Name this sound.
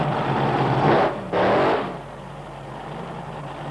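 dragster engine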